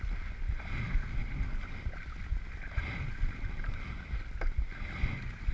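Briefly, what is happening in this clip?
Tandem sit-on-top kayak being paddled.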